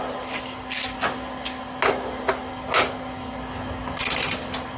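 Ratcheting torque wrench tightening a motorcycle's primary case drain plug: single sharp ratchet clicks about a second apart, then a quick run of clicks near the end.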